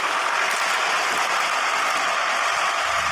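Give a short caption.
Diesel farm tractor engine running steadily at idle on the beach, with a few brief low rumbles now and then.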